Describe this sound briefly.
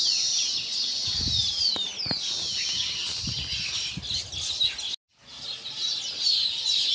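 A chorus of many small birds chirping, a dense tangle of quick falling notes.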